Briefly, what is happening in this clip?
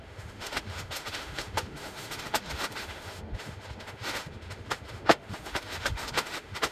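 Crumpled kraft packing paper and cardboard rustling and crinkling as a shipping box is unpacked by hand, with light knocks of small cardboard pasta boxes being set down.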